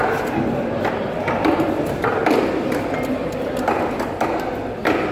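Fish market bustle: background voices with irregular sharp knocks and clacks, roughly one every half second to second.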